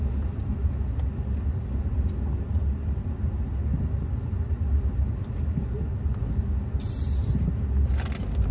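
Cabin noise inside a moving Ford F-150 pickup: a steady low rumble of engine and road. A brief hiss comes about seven seconds in.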